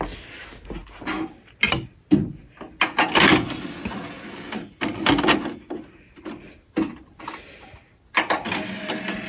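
DVD player mechanism clicking and whirring as a disc is loaded and the tray closes, mixed with irregular knocks and rustles of handling. The loudest click comes about three seconds in, and a denser spell of mechanical noise follows near the end.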